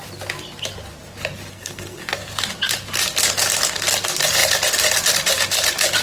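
Rapid clicking and crinkling as a plastic jerk-seasoning sachet is squeezed out and its paste scraped into a blender jar. It starts as scattered clicks and turns into a dense, busier crackle about two and a half seconds in.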